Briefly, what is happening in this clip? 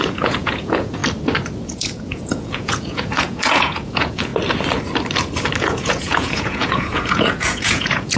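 Close-miked eating of spicy, sauce-coated seafood: wet chewing and biting with many sharp crunching clicks, mixed with sticky sounds of gloved hands pulling shellfish apart.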